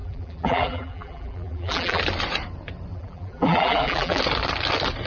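Plastic zip-top bag crinkling in several short bursts as it is handled and filled with pieces of smoked salmon.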